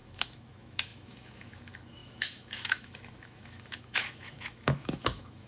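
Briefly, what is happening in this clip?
Irregular metallic clicks and knocks as a Smith & Wesson Equalizer 9mm pistol is field-stripped by hand: the slide is worked and lifted off the frame, and the recoil spring and barrel are taken out and set down on a cutting mat.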